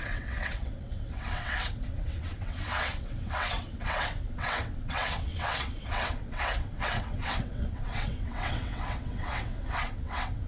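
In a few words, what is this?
dog brush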